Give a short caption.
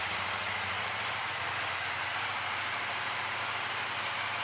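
KTM 790 Duke's 799 cc parallel-twin engine idling steadily in neutral, just after being started.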